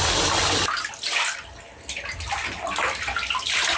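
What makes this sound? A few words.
bathtub water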